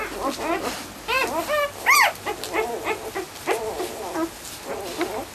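Newborn puppies squeaking and whimpering: a string of short calls that each rise and fall in pitch, thickest in the first half, the loudest a sharp squeal about two seconds in.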